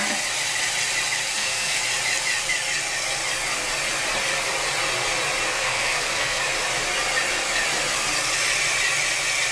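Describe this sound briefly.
Fluidmaster 400 fill valve refilling a 1986 Kohler Highline toilet tank after a flush: a steady hiss of water running into the tank.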